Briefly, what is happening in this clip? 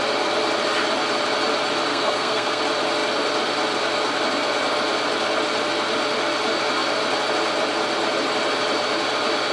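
Logan metal lathe running steadily while turning a 2-inch aluminum rod under power feed: several unchanging tones over a constant hiss.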